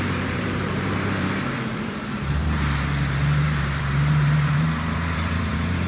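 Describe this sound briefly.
Heavy diesel engine running, its revs rising and falling under load.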